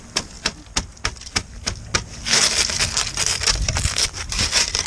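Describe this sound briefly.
Frozen ice and snow being picked and scraped off a car's headlight and corner lamp by a gloved hand.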